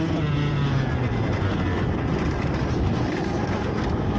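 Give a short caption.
KTM SX150 two-stroke motocross engine at race pace, heard from on the bike, its pitch rising and falling quickly with each throttle change.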